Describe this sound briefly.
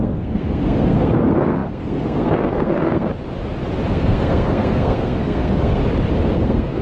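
Loud wind buffeting the camera microphone during a parachute descent under an open canopy.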